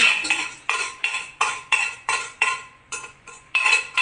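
A steel ladle knocking and scraping against a metal kadai as dal and jaggery syrup are stirred, in a steady rhythm of about three ringing clinks a second.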